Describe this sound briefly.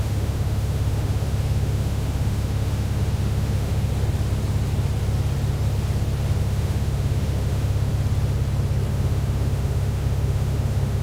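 MasterCraft towboat's inboard engine running steadily at towing speed as a low drone, under a loud rush of wind on the microphone and churning wake water.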